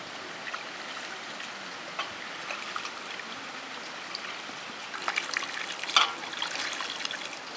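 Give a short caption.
Hands washing chopped goat intestine in steel bowls of water: sloshing and splashing.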